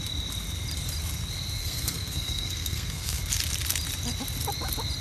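Buff Orpington hens giving a few soft, short clucks a little over halfway through, faint over a steady high-pitched whine in the background.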